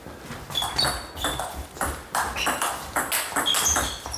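Table tennis rally: the ball clicking sharply off the paddles and bouncing on the table, many quick hits in a row, some with a short high ring.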